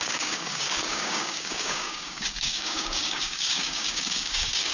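Footsteps crunching and rustling through dry silver grass and brittle brush, an irregular run of crackles and swishes from stalks pushed aside underfoot.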